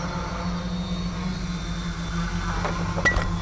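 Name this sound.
quadcopter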